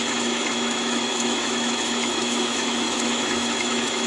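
Mini-lathe running at a steady speed while a 0.5 mm drill bit is fed into a spinning brass screw. The motor and gear train make a constant whine with a steady high tone.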